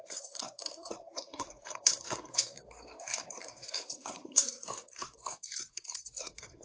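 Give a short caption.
Close-miked eating of crispy deep-fried catfish (lele krispy): irregular crisp crunching bites and wet chewing, with sharp cracks of the fried skin scattered throughout.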